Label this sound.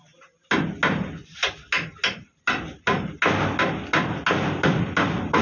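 hammer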